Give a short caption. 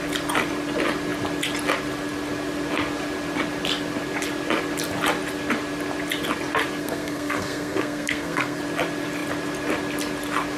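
Eating at a table: a metal spoon clinking and scraping against ceramic bowls as rice and stir-fried chicken are scooped up, with chewing, in short scattered clicks over a steady low hum.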